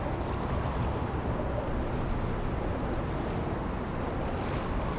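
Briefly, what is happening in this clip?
Steady rushing of water and wind with a low rumble as a large river cruise motor ship passes close by.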